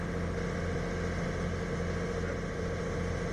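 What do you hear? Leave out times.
Passenger ferry's diesel engine running steadily, heard from inside the passenger cabin.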